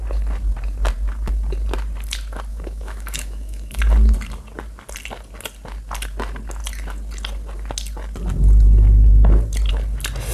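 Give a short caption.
Close-miked eating: crunchy bites and chewing with sharp clicks and crackles, broken by a few dull low thumps.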